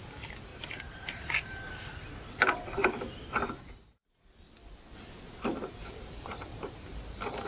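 A steady, high-pitched insect chorus, with light metallic clicks and taps from a magneto puller being fitted onto the engine's magneto rotor. All sound drops out briefly about halfway through.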